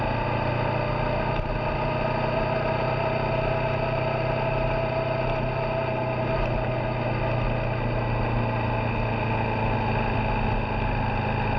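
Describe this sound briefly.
Suzuki V-Strom 650XT's 645 cc V-twin engine running at a steady cruise, heard from on the moving motorcycle. The bike is new and being run in.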